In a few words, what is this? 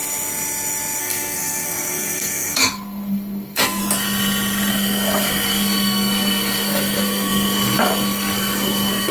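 model excavator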